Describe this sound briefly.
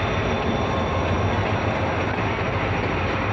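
Freight train wagons rolling past at close range: a loud, steady rumble of steel wheels running on the rails.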